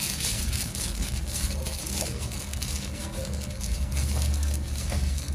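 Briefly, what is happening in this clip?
Plastic-gloved hand tossing and pressing steamed cellophane noodles and vegetables on a plate: irregular plastic crinkling and soft wet handling noises over a low steady rumble.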